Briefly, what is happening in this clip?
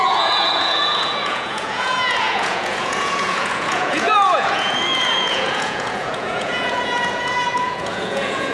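Wrestling shoes squeaking and scuffing on the mat as two wrestlers push and circle each other.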